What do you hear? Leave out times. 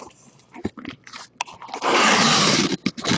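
A cardboard shipping case full of trading-card boxes being opened and unpacked by hand: cardboard scraping and crunching, and shrink-wrapped boxes being handled. The noise comes in irregular bursts.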